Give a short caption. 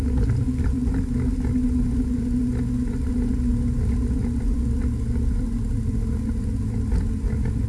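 Steady low wind rumble on a bike-mounted camera's microphone while riding.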